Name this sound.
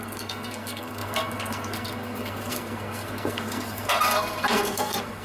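utensil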